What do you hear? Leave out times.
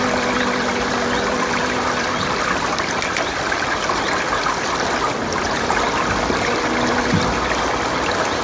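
Steady trickling of a running stream, with a faint hum that comes and goes a few times. A few short sharp clicks stand out.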